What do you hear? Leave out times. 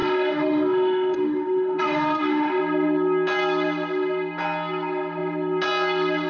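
A ring of eight church bells with a 22 cwt tenor in E-flat, rung full circle and heard from inside the bell chamber: an even, unbroken succession of loud strikes, with the long bell notes carrying on underneath.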